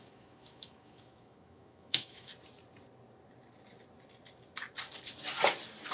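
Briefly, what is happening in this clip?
Tape being pulled off and torn at a dispenser, with paper handling.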